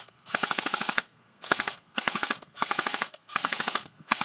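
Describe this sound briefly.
G&G Combat Machine M4 airsoft electric gun firing on full auto in about seven quick bursts, running on a half-charged 9.6-volt battery.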